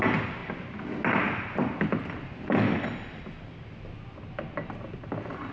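Sharp mechanical clacks, four loud ones with a short ring in the first three seconds, then a run of lighter ticks and taps near the end.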